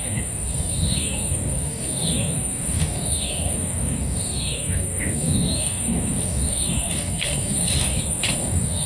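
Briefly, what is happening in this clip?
Swamp-forest ambience: a steady high-pitched insect drone.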